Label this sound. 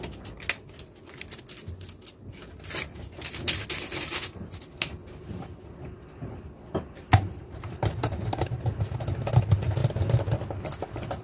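hand mixer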